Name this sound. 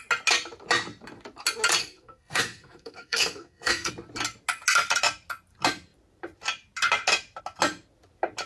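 hand tool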